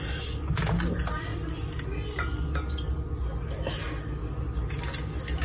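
Handheld citrus press squeezing a fresh strawberry over an iced glass: a sharp knock about half a second in as the press closes, then faint dripping of juice.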